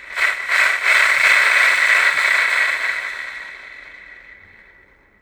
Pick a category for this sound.
Sound effects > Vehicles